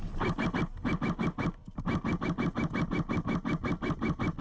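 Airsoft electric gun (AEG) firing full auto in bursts, about seven shots a second, heard close up from on the gun: two short bursts, then a long burst that runs on.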